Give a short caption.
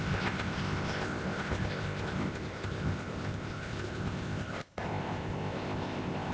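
Steady rolling noise of a freight train of covered hopper cars, mixed with the road and wind noise of a car pacing alongside.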